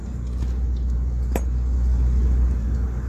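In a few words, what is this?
golf club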